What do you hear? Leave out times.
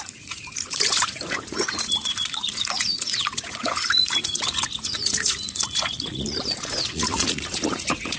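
Muddy water trickling and pouring down a mud channel into a small mud-walled pit trap, with catfish splashing and thrashing in the shallow water in irregular sharp slaps.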